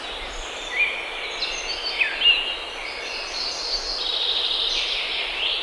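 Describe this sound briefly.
Small birds chirping continuously, many short calls overlapping, over a steady soft hiss.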